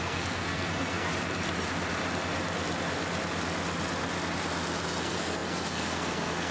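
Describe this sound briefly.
Valtra T214 tractor's six-cylinder diesel engine running steadily under load while ploughing, with the front flail mower spinning through the cover crop.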